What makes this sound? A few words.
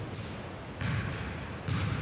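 basketball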